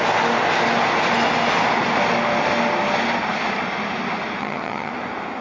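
A steady, even rushing noise with a faint low hum, slowly fading away.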